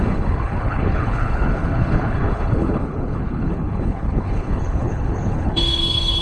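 Steady rumble of a motorcycle being ridden along a road, with one short horn blast of under a second about five and a half seconds in.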